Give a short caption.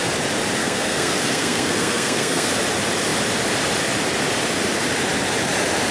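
Colorado River whitewater rushing, an even, unbroken noise that keeps a steady level throughout.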